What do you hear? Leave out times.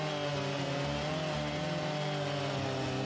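Husqvarna 575XP chainsaw, a 73.5 cc two-stroke, cutting through a dry spruce round at full throttle, its pitch sagging under load.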